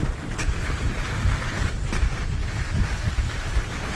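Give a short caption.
Skis sliding over packed snow with wind noise on a GoPro's microphone.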